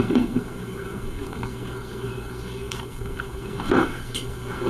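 Hands working craft wire on a wreath: scattered rustles and light clicks, with one sharper click about four seconds in, as the wire is twisted tight. A steady low hum runs underneath.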